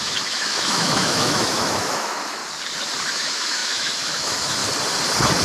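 Surf washing onto the shore, rising in a swell about a second in and again near the end.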